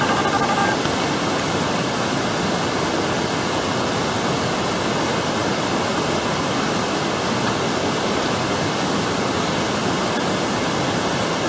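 Steady hiss of background noise with no distinct events. A few faint high tones fade out about half a second in.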